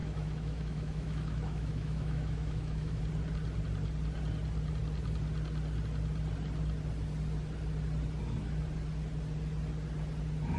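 Steady low hum of background room noise, unchanging throughout.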